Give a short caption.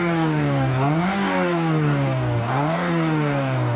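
2008 Mazda MX-5 Miata's 2.0-liter four-cylinder engine heard at its twin exhaust tips.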